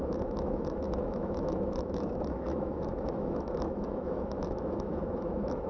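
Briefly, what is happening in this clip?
Road bicycle ridden at race speed: steady road and wind noise with many small fast rattles and ticks from the bike and mount.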